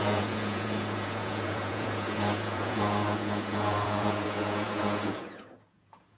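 Kärcher electric pressure washer running, a steady motor-and-pump hum under the loud hiss of the water jet spraying a plastic sun lounger. It stops abruptly about five seconds in.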